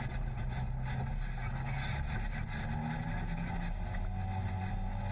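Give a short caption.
Polaris RZR side-by-side engine running as it drives a dirt trail, heard from inside the open cab, its pitch rising and falling with the throttle over steady rolling and rattling noise.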